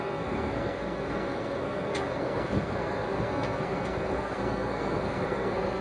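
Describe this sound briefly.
A steady mechanical hum under an even background hiss.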